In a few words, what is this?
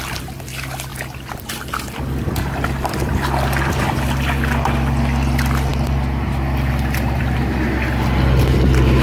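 engine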